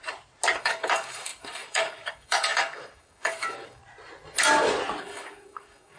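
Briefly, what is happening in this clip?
Irregular small metallic clicks and taps of a spanner, nut and bolt as the coaster brake reaction arm's clamp strap is fastened to the bicycle frame.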